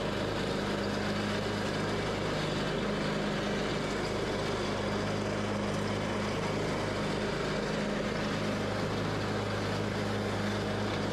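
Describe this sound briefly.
Craftsman T130 riding lawn mower engine running steadily while mowing dry grass.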